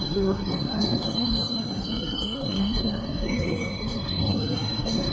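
Several hanging metal furin (Japanese wind bells) ringing at once. Clear high tones keep sounding and overlap as new strikes come in, over a steady low background hum.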